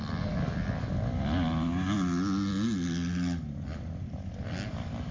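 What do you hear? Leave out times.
Motocross bike engine revving on the track, its pitch wavering rapidly up and down with the throttle.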